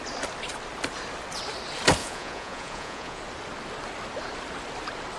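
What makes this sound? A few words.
river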